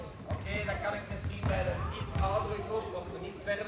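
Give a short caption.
Volleyballs bouncing again and again on a sports-hall floor as children throw them up and catch them, with children's voices chattering throughout, all echoing in the big hall.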